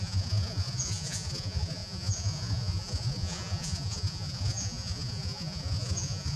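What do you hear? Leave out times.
Outdoor ambience.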